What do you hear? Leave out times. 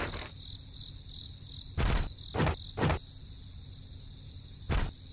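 Steady high insect chirring, with a string of sharp knocks and a few short vocal sounds.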